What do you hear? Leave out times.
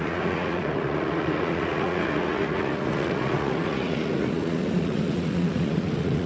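A pack of minimoto race bikes' small engines droning together at high revs as they race past.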